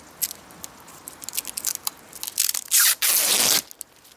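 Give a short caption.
Clear protective plastic film being peeled off a plastic bar rail.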